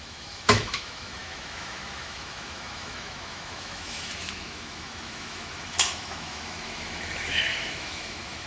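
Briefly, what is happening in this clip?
Hammer striking metal at a car's rear brake during a brake-lining job: two single knocks.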